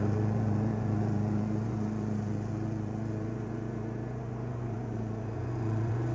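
Petrol walk-behind lawn mower running steadily while being pushed across grass, a little quieter in the middle of the pass as it moves away and louder again near the end.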